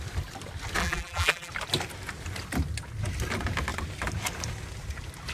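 Fishing net being hauled by hand into an outrigger boat: scattered clicks, ticks and small splashes of the wet mesh and its floats against the hull, over a steady low rumble of wind and water. One sharper knock comes about one and a half seconds in.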